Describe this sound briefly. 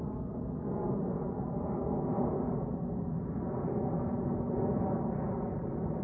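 Boeing C-17A Globemaster III's four turbofan jet engines on landing approach, passing low overhead: a steady jet rumble with several held tones running through it.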